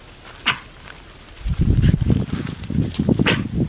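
A dog retching, with repeated irregular heaves that start just under two seconds in and run on to the end, sounding like choking as it brings up vomit. A sharp gulping click comes about three-quarters of a second in and another near the end.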